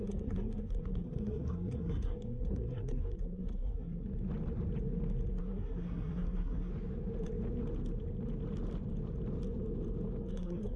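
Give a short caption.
Steady wind rush over the microphone of a bike-mounted camera, mixed with road-bike tyres rolling on asphalt at about 37 km/h, with scattered light rattles from the bike.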